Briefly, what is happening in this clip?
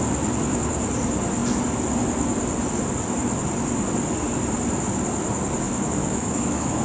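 Crickets chirring in one steady, unbroken high trill over a low background hum.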